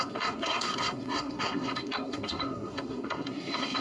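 Gloved fingers handling a nut on an exhaust manifold stud: small, irregular clicks and scrapes of metal, with a faint steady hum under them.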